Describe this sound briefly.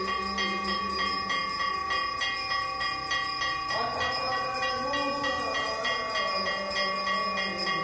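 Temple bells rung rapidly and without pause through an aarti. Voices sing long, slow notes of the hymn underneath.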